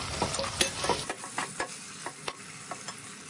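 Sliced onions and green peppers frying and sizzling in a pot while a metal utensil stirs them, knocking and scraping against the pot in sharp clicks, thickest in the first second or so.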